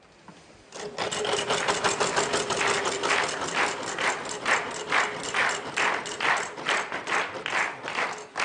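Game-show prize wheel spinning, its pegs clicking against the pointer flapper in a quick run of ticks that slows to about two a second as the wheel loses speed; the clicking starts about half a second in.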